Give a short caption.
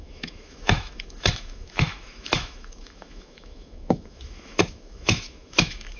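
Hatchet chopping into the side of a short upright log round, cutting slits and notches for a Swedish fire torch.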